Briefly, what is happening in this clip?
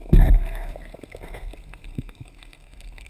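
Muffled underwater sound heard through a camera's waterproof housing: uneven low thumps and knocks from a diver swimming.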